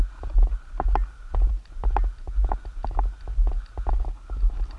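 Footsteps crunching on a dirt and gravel road at a walking pace of about two steps a second, over a constant low rumble.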